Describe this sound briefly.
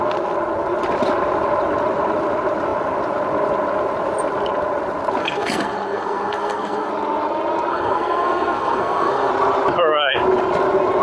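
A RadMini e-bike's geared rear hub motor whines steadily while riding, over tyre and wind noise.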